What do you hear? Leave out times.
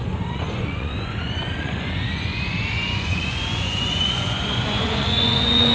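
JR Propo Forza 450 electric RC helicopter spooling up.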